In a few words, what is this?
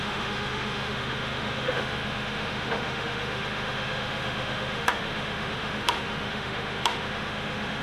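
post driver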